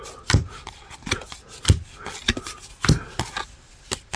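Baseball cards being flipped through by hand and dropped onto a pile on the table: a string of sharp slaps and flicks, roughly one a second, the loudest about half a second in, with faint card rustling between.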